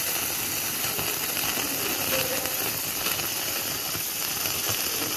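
Hollowed lemon half set straight on a gas flame, its filling of lemon juice, honey, olive oil and spices bubbling and sizzling steadily as it starts to boil.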